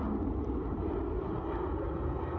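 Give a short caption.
Jet engines of departing heavy widebody cargo jets at takeoff power: a loud, steady rumble as they climb out.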